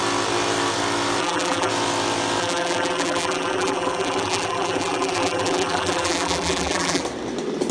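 Zenoah G38 38 cc single-cylinder two-stroke model-aircraft engine running steadily at high throttle with its propeller. About three-quarters of the way through its note falls as it is throttled back, and it drops into a rapid, uneven pulsing idle.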